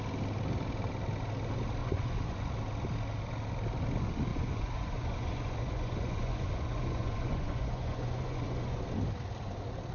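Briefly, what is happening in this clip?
Motorcycle engine running steadily under way, heard from a camera on the rider's helmet, with road and wind noise over it.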